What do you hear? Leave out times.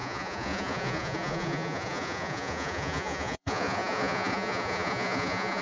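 Steady rush of a small creek flowing along a concrete channel and spilling over a low concrete weir.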